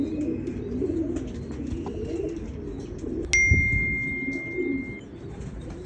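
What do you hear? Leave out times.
Pigeons cooing.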